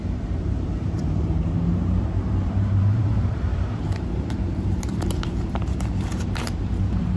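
Foil-lined retort pouch of ready-made curry being handled and torn open at its notch: a quick run of sharp crinkles and rips from about halfway through to near the end, over a steady low hum.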